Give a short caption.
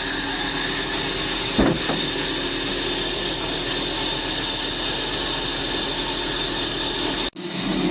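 Large band sawmill running steadily without cutting, a constant hum and whine.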